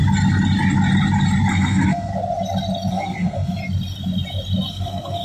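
Wheat thresher running steadily while sheaves are fed into it, a continuous mechanical hum and rattle; the sound shifts abruptly about two seconds in.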